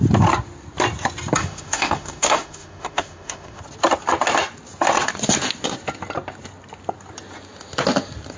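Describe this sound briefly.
Irregular metallic clinks, clatter and knocks as old washing-machine hand wringers, painted metal frames with rubber rollers, are picked up, turned over and set down on a hard floor. The knocks come in clusters with short quiet gaps between them.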